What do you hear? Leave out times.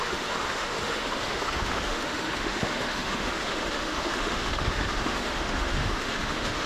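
Steady rushing of water flowing along a canal.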